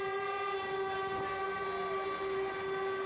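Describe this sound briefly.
A truck's air horn held in one long, unbroken blast, steady in pitch.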